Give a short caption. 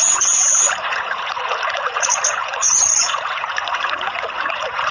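Orange-headed thrush (anis merah) singing in loud bursts of rapid, high phrases with rising and falling whistles, over a steady rush of flowing water.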